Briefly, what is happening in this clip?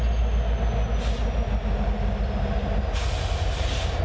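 Norfolk Southern diesel-electric freight locomotives running slowly past, their engines making a loud, steady low drone. A thin, high wheel squeal glides slowly down in pitch, and a few short, high-pitched bursts come from the wheels and cars.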